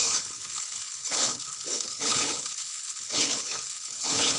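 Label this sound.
stir-frying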